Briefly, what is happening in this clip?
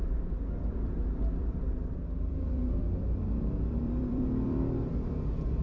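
Kei van engine and tyre noise while driving on the highway.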